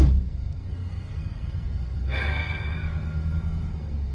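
Pickup truck running slowly, heard from inside the cab as a steady low engine and road rumble. A brief loud puff of breath comes just after the start, and a short high-pitched sound rings for about a second around halfway.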